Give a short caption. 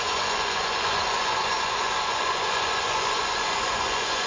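Steam locomotive moving slowly with its train, with a loud, steady hiss of escaping steam.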